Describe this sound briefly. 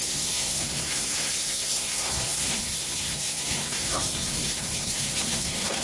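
Water from a garden hose spraying onto a wet tile floor: a steady hiss and splatter.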